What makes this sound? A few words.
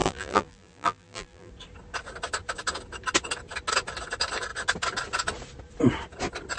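faucet parts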